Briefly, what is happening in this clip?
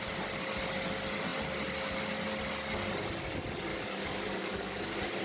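Eureka Forbes 20-litre wet-and-dry canister vacuum cleaner running steadily at full speed, its motor giving a constant whine over the rush of suction through a long extension wand.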